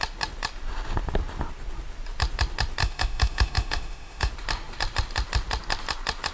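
Paintball markers firing: scattered sharp pops at first, then a quick run of about five shots a second from about two seconds in.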